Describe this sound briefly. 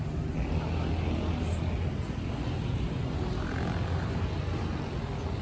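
Steady low rumble of vehicle noise with a hiss above it.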